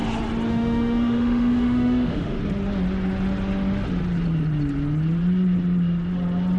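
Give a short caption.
Renault Clio 3 RS 197's naturally aspirated two-litre four-cylinder engine pulling hard uphill, heard from inside the cabin.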